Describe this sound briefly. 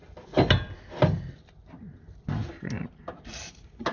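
Clicks and knocks of hands handling an AC hose fitting and a spray can.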